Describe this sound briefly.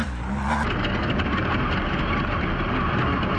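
Jimco Class 1 desert race car's engine revving up and down hard as it drives past on a dirt course.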